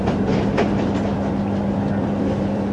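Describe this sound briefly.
Class 312 electric multiple unit running at speed, heard from inside the carriage: a steady hum and rolling noise.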